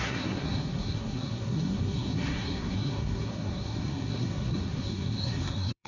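Insect chirping in a steady pulsing trill, about two to three pulses a second, over a low outdoor rumble. Near the end it cuts off abruptly and a louder, steady rushing noise takes over.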